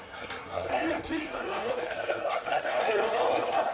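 Many men's voices talking and calling out over one another in a crowded dressing room, with a few sharp knocks in between.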